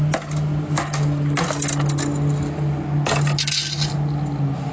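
The plastic clips and cover of a crash-damaged car's rear bumper snapping and cracking as it is pried loose with a hand tool: a few sharp cracks and clicks spread over several seconds, over a steady low hum.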